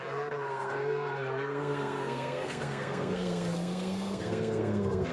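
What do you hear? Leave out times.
Off-road 4x4 engines revving hard under load, their pitch rising and falling as the trucks power across and up sand dunes.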